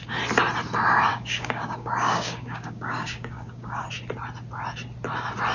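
A woman whispering softly in short phrases, over a faint steady hum.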